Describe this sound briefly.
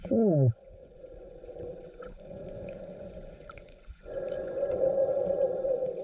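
Muffled underwater sound picked up by a submerged camera in shallow sea water.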